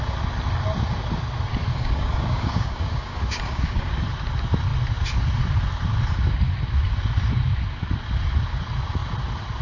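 Heavy tractor-trailer truck's diesel engine running with a low, steady rumble as it backs the hydraulic boat trailer down the slipway, with two short hisses partway through.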